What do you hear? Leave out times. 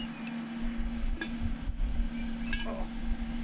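A furnace blower running with a steady hum and rumble of air. Over it, pieces of aluminium scrap clink against the metal crucible as they are dropped in.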